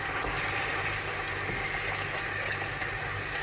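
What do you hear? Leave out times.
Tomato and onion stew base simmering and sizzling in palm oil in a frying pan, stirred with a wooden spatula that gives a couple of light knocks. A low steady hum runs underneath.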